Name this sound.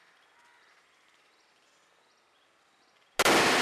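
firecracker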